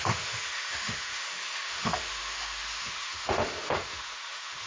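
Pork bones and curry paste sizzling in a hot wok as they are stirred, a steady frying hiss with a few short clacks of the spatula and meat against the pan, the loudest two close together about three and a half seconds in.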